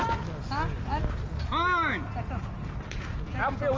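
People calling out and chattering around a baseball field, with one loud drawn-out call about two seconds in and a single sharp click a little after three seconds.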